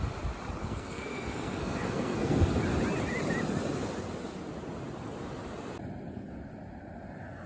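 Big Lake Superior waves breaking on a pebble-and-cobble beach: surf rushes in and builds to a crash about two and a half seconds in, then washes back, with wind buffeting the microphone. The sound turns duller about five and a half seconds in.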